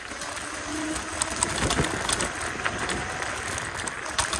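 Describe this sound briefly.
Kaabo Mantis Pro electric scooter riding over cobblestones.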